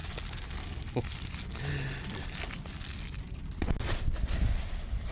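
Clear plastic bag crinkling as hands squeeze and knead the white dough fishing bait inside it. A short click comes about a second in, and a sharp double knock, the loudest sound, near four seconds in.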